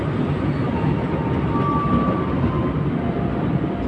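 Executive-class passenger coaches of the Jayabaya long-distance train rolling past along the platform as it pulls into the station: a steady rumble of wheels on rail, with faint thin squeals now and then.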